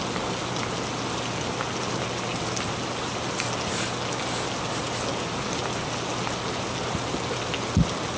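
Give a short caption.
Steady rain.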